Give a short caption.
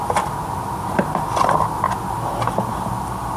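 Cardboard packaging being handled.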